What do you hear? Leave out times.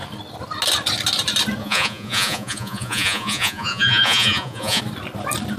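Scattered light clicks and rustles of hands handling a smartphone and the plastic-wrapped accessories and packaging in its box.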